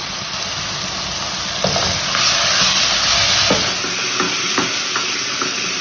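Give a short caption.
Beef pieces sizzling in hot oil in a non-stick kadhai.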